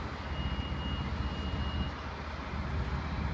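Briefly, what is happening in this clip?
Steady low rumble of road traffic and truck engines, mixed with wind buffeting the microphone.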